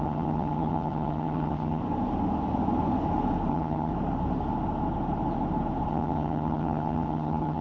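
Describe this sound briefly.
Steady engine and road noise of a car being driven, with a constant hum.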